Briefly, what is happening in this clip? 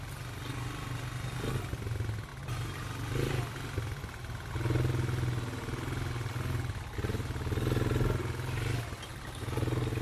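ATV engine running as the quad is ridden along a dirt trail, its pitch rising and falling over and over as the throttle opens and eases.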